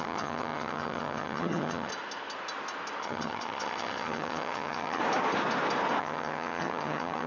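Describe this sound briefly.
An EMD GP40-2 diesel locomotive and its GP30 road slug running light and approaching at low speed. The GP40-2's turbocharged V16 EMD 645 engine gives a steady running sound that swells and fades.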